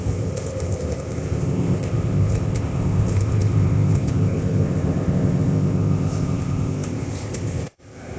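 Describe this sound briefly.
Car interior noise.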